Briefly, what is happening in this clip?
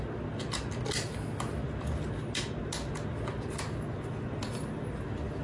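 Irregular light metallic clicks and taps as chainring bolts and an aluminium chainring are handled and fitted by hand onto a Shimano Deore crank, over a steady low hum.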